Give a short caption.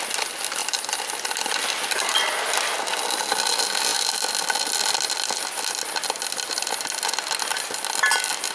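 Small wood-gas camp stove burning, the fire crackling with many small sharp snaps over a steady hiss.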